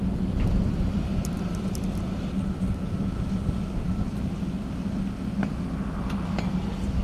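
A steady low engine rumble with a constant hum, like a motor vehicle idling, with a few faint ticks above it.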